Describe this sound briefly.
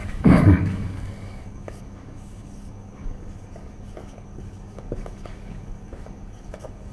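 Marker pen strokes and taps on a whiteboard as numbers and division brackets are written.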